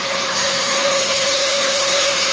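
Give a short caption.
Upright vacuum cleaner running steadily as it is pushed over carpet: a constant motor whine over a rushing hiss, swelling and easing slightly as it moves back and forth.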